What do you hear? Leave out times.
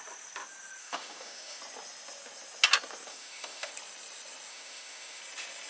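Scattered light metal clinks and taps from an aluminium mess tin and its lid as they are set on a small gas camp stove and handled, over a steady high-pitched hiss.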